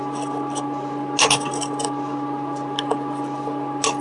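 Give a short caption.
Hobby knife blade working under 3D-printed plastic tags on a textured printer build plate, with sharp clicks as the parts pop free.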